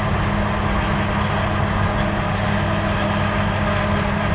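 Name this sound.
forage harvester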